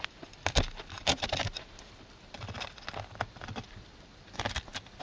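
Kitchen knife scraping the scales off a small pale chub on a cutting board, then cutting into it: faint, irregular scratches and light clicks.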